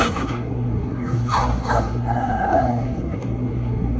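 A dog whimpering: two short falling whimpers about one and a half seconds in, then a longer thin whine that dips slightly in pitch.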